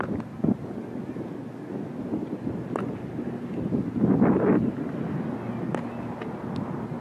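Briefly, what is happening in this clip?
Wind buffeting the microphone, with distant players' voices calling across a cricket field and a few sharp knocks.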